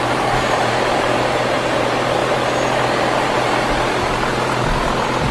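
Air-conditioning condenser unit running: a steady rush of fan noise over a low, even hum.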